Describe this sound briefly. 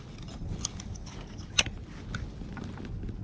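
Handling noise on a kayak.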